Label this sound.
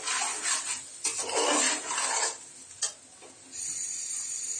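spoon stirring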